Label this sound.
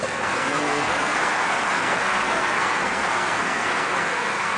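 audience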